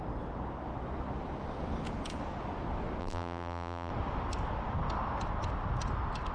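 Steady low rumble of road traffic, swelling a little in the second half, with a scatter of sharp light clicks, most of them close together near the end.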